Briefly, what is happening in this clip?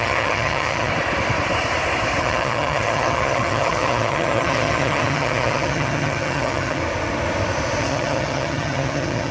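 The four CFM56 turbofan engines of an Airbus A340-200 running at taxi power as the airliner rolls past.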